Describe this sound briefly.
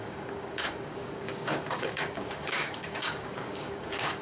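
Sharp metal clicks and clacks of a Dynafit Radical ST tech binding being released: the toe-piece latch is unlocked and the TLT 5 ski boot comes free of the pins.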